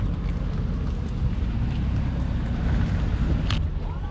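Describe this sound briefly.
An engine running steadily with a low hum.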